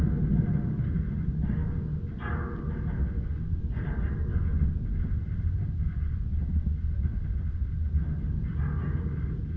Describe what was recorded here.
contact microphones on abandoned building iron wire gates